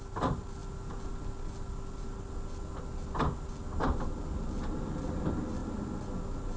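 DB class 628 diesel railcar running slowly, its engine a steady drone, with three sharp knocks from the wheels on the track, the first about half a second in and two close together around three and a half and four seconds.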